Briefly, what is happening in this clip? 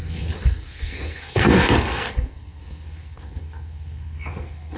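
Clunks and rattles of an old STIHL chainsaw being handled by hand with its engine off.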